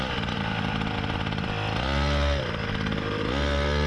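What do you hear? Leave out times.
Two-stroke gas engine of a Primal RC Raminator, a giant radio-controlled monster truck, running as the truck drives.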